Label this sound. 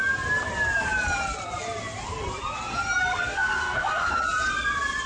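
siren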